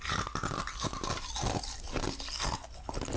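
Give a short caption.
Thin clear ice being bitten and chewed close to a clip-on microphone.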